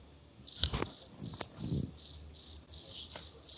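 A cricket chirping in a steady rhythm, about three high chirps a second, starting about two-thirds of a second in. A sharp click comes about a second in.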